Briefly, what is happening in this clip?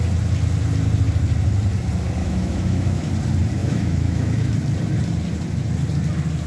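Heavy rain falling in a steady hiss, with strong gusting wind buffeting the microphone in a low, fluctuating rumble.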